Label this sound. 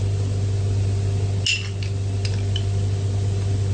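whisk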